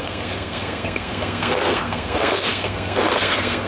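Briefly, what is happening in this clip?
A person slurping chewy jjolmyeon noodles.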